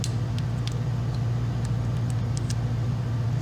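A steady low hum, with a handful of faint, light metal clicks scattered through it as the tip of a rifle cartridge works against an AR-15 bolt carrier to push out the firing pin retaining pin.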